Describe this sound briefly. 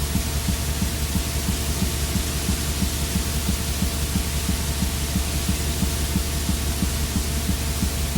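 Steady low electrical hum with faint hiss and no other sound: the empty, unrecorded end of the video's soundtrack.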